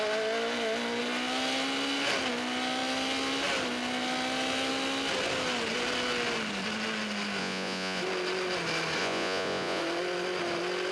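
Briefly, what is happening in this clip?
Engine of a Skoda-engined Lola single-seater race car heard on board at racing speed. Its pitch climbs repeatedly under acceleration and drops at gear changes and lifts.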